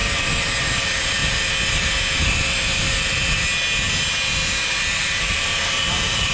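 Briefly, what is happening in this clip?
Angle grinder with a thin cut-off disc cutting through a steel bar: a steady whine with a dense, harsh grinding noise, starting with a sudden jump in loudness as the disc bites into the metal.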